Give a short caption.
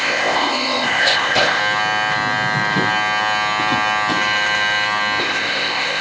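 Electric hair clippers with a comb guard running with a steady buzz while shaving up the side of the head.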